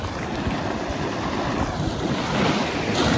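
Small waves washing at the shoreline with wind buffeting the microphone, swelling to a louder rush about three seconds in.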